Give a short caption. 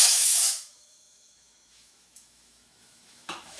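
Compressed-air blow gun with a high-focus nozzle blasting into the voice-coil gap of a subwoofer magnet.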